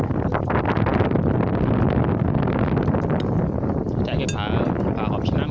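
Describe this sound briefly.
Men's voices talking, over steady wind noise on the microphone.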